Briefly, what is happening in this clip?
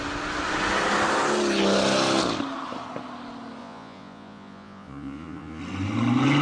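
Mercedes-AMG S65's twin-turbo V12 on a catless exhaust with its valves open, running at a steady fast idle on a cold start.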